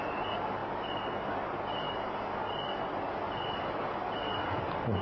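A pause in a recorded talk: faint steady hiss and low hum of the recording, with a faint short high beep repeating a little more than once a second.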